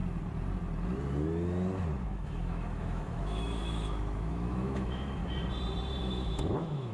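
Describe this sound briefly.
Honda sport motorcycle engine running in slow stop-and-go riding, its revs rising and falling several times as the throttle is opened and closed.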